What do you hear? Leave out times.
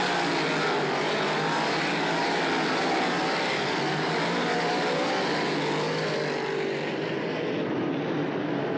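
A pack of big-block V8 modified race cars running hard around a dirt oval. It is a loud, continuous mass of engine noise, with many pitches rising and falling as cars pass.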